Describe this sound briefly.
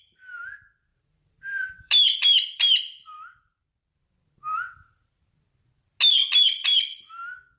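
Rose-ringed (Indian ringneck) parakeet calling.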